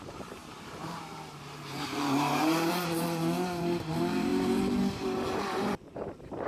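A Citroën rally car's engine revving hard as it comes past close by, its pitch rising and dipping with throttle and gear changes. The engine sound stops abruptly about five and a half seconds in, leaving wind buffeting the microphone.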